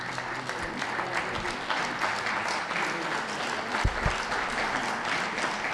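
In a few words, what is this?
applause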